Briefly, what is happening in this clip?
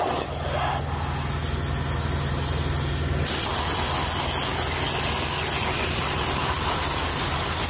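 Plasma torch of an Everlast 82i plasma cutter cutting through metal plate on a Langmuir Crossfire XR CNC table: a loud, steady hissing rush of the arc and its air.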